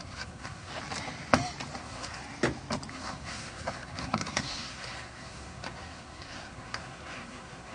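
Irregular plastic clicks and knocks as a replacement side-view mirror housing is handled and pressed into its mounting on the car door, the sharpest about a second in.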